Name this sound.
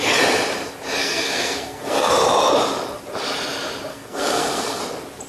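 breathing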